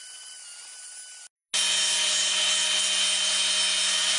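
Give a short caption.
Angle grinder with a sanding pad running against a wooden axe handle, a steady whine.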